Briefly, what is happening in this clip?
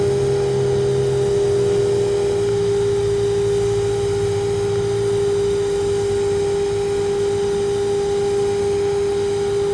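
TIG welding arc on a steel pipe joint, run at about 175 amps to flush out the pass, giving a steady humming tone with no breaks.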